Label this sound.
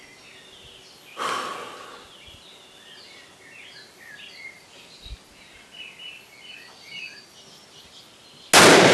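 rifle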